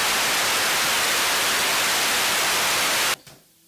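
Steady hiss of analog TV static, cutting off suddenly a little over three seconds in.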